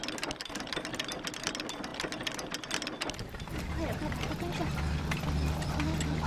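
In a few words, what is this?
truck engine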